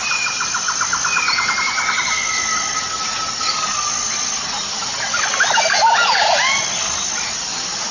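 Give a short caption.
Recorded nature ambience.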